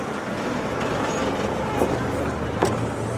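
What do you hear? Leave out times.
Town street ambience: steady traffic noise with cars passing at low speed.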